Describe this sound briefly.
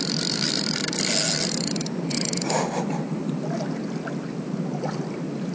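Spinning fishing reel being cranked.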